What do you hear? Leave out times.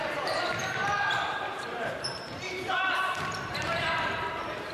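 Futsal game sound in a large sports hall: players' voices calling out, with the sharp thuds of the ball being kicked and bouncing on the wooden floor, all echoing.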